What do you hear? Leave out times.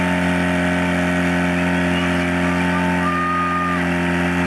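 PS 8 portable fire pump engine running hard, pumping water into the attack hoses.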